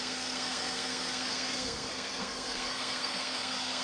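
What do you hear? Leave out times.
John Deere 2-series compact tractor's diesel engine running steadily as it pulls a box blade with its scarifiers down across partly frozen ground.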